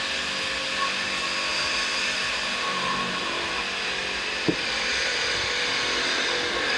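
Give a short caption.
A motor running steadily with a hiss over it.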